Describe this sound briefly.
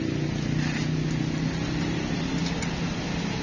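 Small petrol engine of a tamping rammer idling steadily, the rammer foot not yet hopping.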